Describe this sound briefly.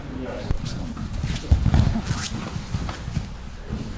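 Grappling on training mats: irregular thumps and slaps of bodies hitting the mat, with scuffling and voices in the background.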